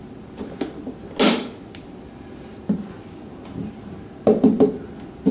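Handling noise from a folding solar panel being stood up and touched by hand: scattered sharp clicks and knocks, the loudest a sharp crack about a second in and a quick run of three knocks about four and a half seconds in.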